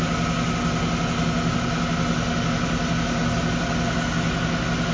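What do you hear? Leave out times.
A steady machine hum with several constant pitched tones over a low noise, unchanging throughout.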